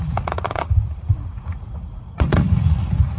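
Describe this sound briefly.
Aerial firework shells bursting.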